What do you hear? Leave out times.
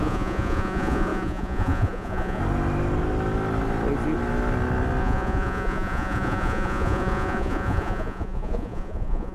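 Sport motorcycle engine accelerating through the gears, its pitch climbing in long rises and dropping back at each upshift, with wind buffeting the microphone.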